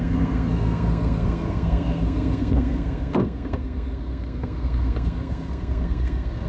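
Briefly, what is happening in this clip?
Scania R tractor unit's diesel engine idling steadily.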